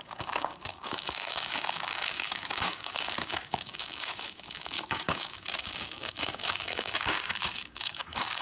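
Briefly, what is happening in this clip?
Plastic shrink wrap being torn and crinkled off a Blu-ray case: a dense, crackling rustle with many sharp snaps.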